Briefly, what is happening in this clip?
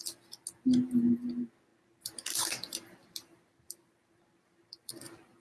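Painter's tape being pulled off the roll and torn.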